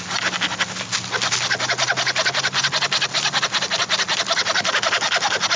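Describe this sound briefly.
Cheap folding hand saw cutting through a dead fallen branch, with steady back-and-forth strokes rasping in the wood.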